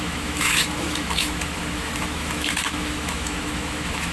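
Hands tearing and crumpling the paper-and-cardboard wrapping of an Amazon shipping parcel: a few short rustles and rips, the loudest one under a second in, over a steady low hum.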